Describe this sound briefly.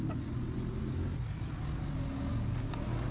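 An engine runs throughout with a steady low rumble.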